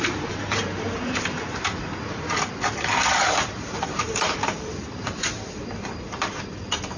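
Scattered light clicks and taps, with a short scraping rustle about three seconds in, as a plastic LED batten light fixture is handled and pressed into place overhead. A low hum rises in pitch near the end.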